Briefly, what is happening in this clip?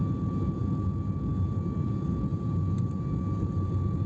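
Cabin noise of a Boeing 737's turbofan engines over the wing.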